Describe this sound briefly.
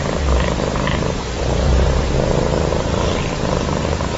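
Domestic cat purring steadily, close to the microphone, with a few small clicks.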